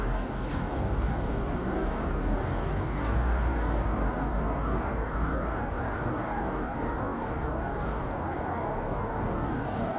Berlin: Vermessungspunkt Maybachufer / Bürknerstraße - Klangvermessung Kreuzkölln ::: 30.11.2011 ::: 16:24
Berlin, Germany, 30 November 2011, 16:24